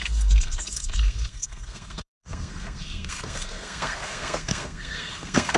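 A cloth wiping over a van's painted metal side panel, with low wind rumble on the microphone in the first second. After an abrupt cut, light shuffling and a few soft knocks near the end.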